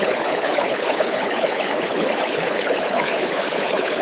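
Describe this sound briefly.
River water rushing steadily into and through a small sluice box, flowing over its riffles and matting.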